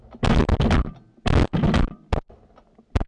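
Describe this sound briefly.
Two hunters' shotguns firing a rapid volley into a lifting flock of pigeons: about a dozen loud blasts in quick succession, some nearly on top of one another.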